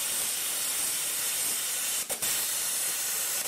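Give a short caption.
Air plasma cutter (LGK-63IGBT) cutting steel plate.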